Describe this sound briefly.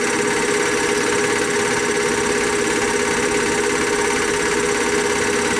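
Film projector running: a steady mechanical whirr with an even hum, unchanging throughout.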